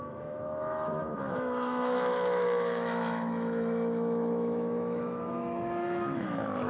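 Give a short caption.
Sports car engines running flat out down a runway: a 2007 Ferrari and a 2007 Lamborghini on high-speed passes.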